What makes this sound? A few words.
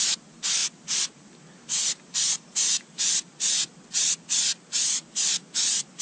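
spray can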